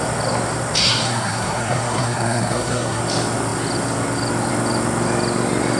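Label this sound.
cricket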